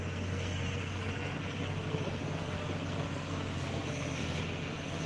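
An engine running steadily: an even, low hum that holds at one pitch throughout.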